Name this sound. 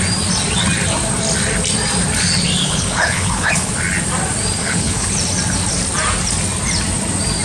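birds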